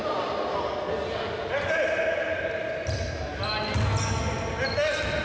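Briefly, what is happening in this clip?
Basketball game sounds on an indoor court: a ball bounced on the floor and sneakers squeaking as the players move, echoing in a large hall.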